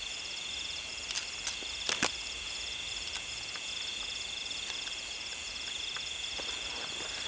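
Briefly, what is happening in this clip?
Steady high, pulsing trill of night insects such as crickets.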